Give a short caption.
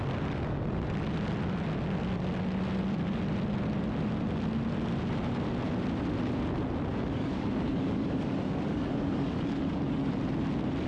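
Kawasaki Z1000 R's inline-four engine pulling under acceleration at highway speed.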